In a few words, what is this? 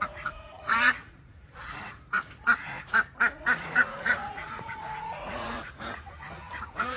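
waterfowl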